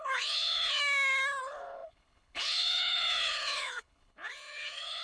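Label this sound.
cat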